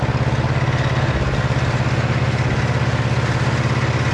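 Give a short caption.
Two-cylinder diesel engine of an Ursus C-335 tractor running steadily under load while pulling a disc harrow.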